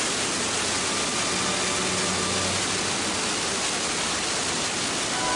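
Large waterfall on a mountain river, white water pouring over bare rock ledges in a loud, steady rush.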